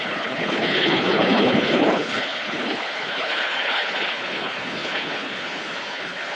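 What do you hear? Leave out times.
Jet engines of a Boeing 777-200ER running at low taxi thrust.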